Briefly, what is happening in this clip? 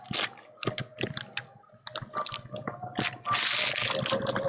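Foil trading-card pack wrappers crinkling and crackling as they are handled.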